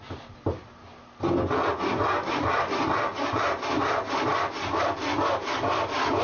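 Freshly filed and set hand saw cutting into a wooden board with quick, even back-and-forth strokes, starting about one and a half seconds in after a couple of light knocks; it is a test cut of the newly sharpened teeth.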